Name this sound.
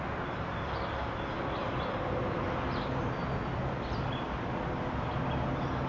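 traffic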